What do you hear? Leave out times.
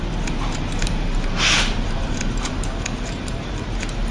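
Barber's scissors snipping rapidly over a comb, trimming short hair at the nape: a fast, continuous run of small clicks.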